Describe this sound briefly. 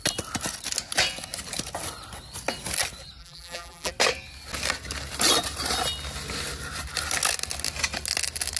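Hand saw cutting through a bamboo pole.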